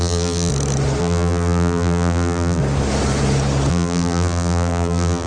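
Motorboat engine running steadily at trolling speed, with a hiss of wind and water over it.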